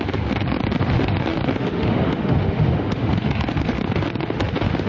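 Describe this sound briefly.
Aerial fireworks display: a dense, continuous barrage of shell bursts and crackle, the closing volley of the show.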